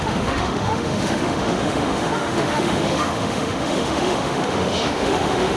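Small racing kart engines running together as a pack of karts laps a dirt oval, with people's voices talking over them throughout.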